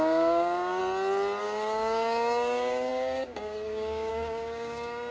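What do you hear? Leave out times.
Motorcycle with a racing exhaust accelerating hard, engine pitch climbing steadily.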